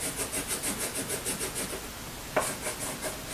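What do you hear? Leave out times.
Crayon scribbling back and forth on paper held on a clipboard, colouring in squares.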